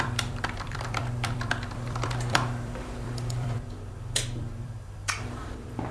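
Typing on a computer keyboard: a quick, uneven patter of key clicks for about three seconds, then a few separate clicks, a hand moving to the mouse and clicking. A low, steady hum runs underneath.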